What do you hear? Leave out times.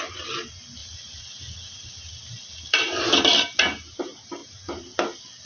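A spoon stirring ginger-garlic paste into fried onions in a metal pot: clinks and scrapes against the pot.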